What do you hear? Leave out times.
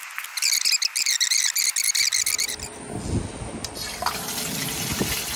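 Rain-barrel water running through a garden hose into a plastic watering can.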